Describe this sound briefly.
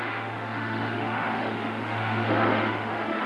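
Airbus A400M's four TP400-D6 turboprop engines and eight-bladed propellers running loudly as the airlifter flies overhead, the sound swelling and fading.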